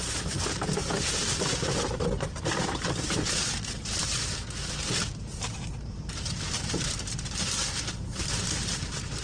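Crinkling and rustling of a shopping bag being rummaged through by hand, in irregular crackly bursts.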